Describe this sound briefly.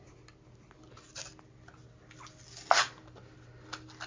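A small packet being handled and torn open.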